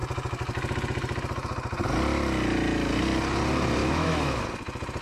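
KTM 500 EXC-F single-cylinder four-stroke dirt bike engine throbbing at low revs. About one and a half seconds in it is revved up and eased back down, then returns to the low, pulsing throb as the rider tries to get going again on a steep, slippery climb.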